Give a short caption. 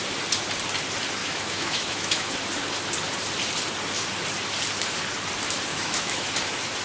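Light rain falling: a steady hiss dotted with many sharp ticks of single drops landing.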